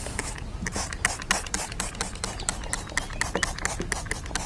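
Hand trigger spray bottle misting water onto potting soil in a quick run of short squirts, with a brief dropout near the end.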